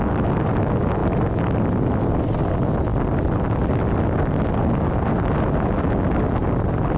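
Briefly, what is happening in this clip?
Kawasaki Vulcan 900 V-twin motorcycle engine running steadily while riding, mixed with wind rushing over the microphone.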